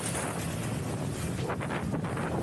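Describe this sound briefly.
Honda Click scooter's engine and CVT drive running steadily under throttle while riding, with wind on the microphone. The rider hears a whine from it under acceleration and suspects the new JVT CVT set's 1,200 rpm center spring is not right for his setup.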